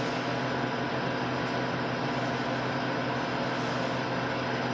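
Steady electrical machine hum with a constant low drone, like an appliance running.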